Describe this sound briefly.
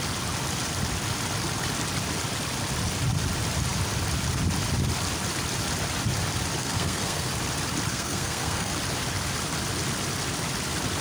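Steady rushing outdoor noise of a fast-flowing river and strong wind.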